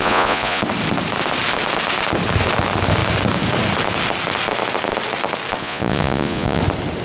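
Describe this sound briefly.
Aerial fireworks display: a dense, continuous barrage of shell bursts and crackling.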